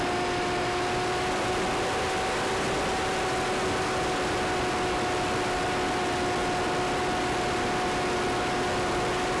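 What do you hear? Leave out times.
The RC Icon A5 model airplane's motor and propeller whine at a steady pitch over a loud hiss of rushing air, picked up by the camera strapped to the plane.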